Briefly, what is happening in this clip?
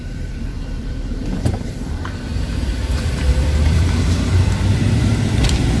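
Car engine and road noise heard from inside the cabin as the car pulls away from a stop and accelerates.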